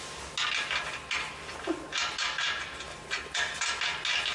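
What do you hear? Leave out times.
Slackline webbing being fed and pulled through a steel frame fitting by hand.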